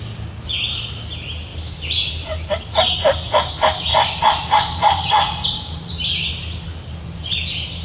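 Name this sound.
turkey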